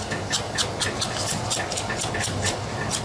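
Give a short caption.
A small sponge dabbing ink onto the edges of a paper strip and onto the ink pad.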